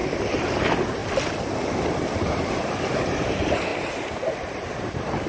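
Ocean surf: small waves breaking and whitewater washing through shallow water, a steady rushing.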